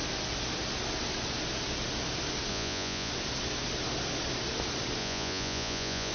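Steady rush of the Dubai Mall Waterfall, an indoor cascade sheeting down a multi-storey wall into a pool.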